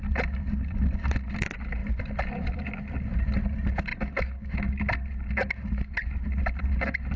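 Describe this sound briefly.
Mountain bike ridden over a dirt trail, heard through a camera mounted on the bike.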